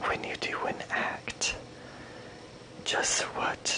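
A voice whispering lines of a poem close to the microphone, in two phrases with a pause of about a second between them.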